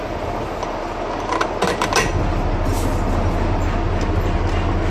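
A few sharp metal clicks and clinks about two seconds in, from a bolt being handled and fitted through a pedicure chair's actuator rod end and bracket, over a steady low background hum.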